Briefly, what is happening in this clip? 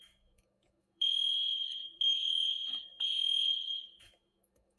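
Smoke alarm beeping in the temporal-three pattern, the standard fire-evacuation signal.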